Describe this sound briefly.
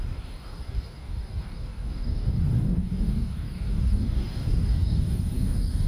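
Low, gusting rumble of wind buffeting the microphone outdoors.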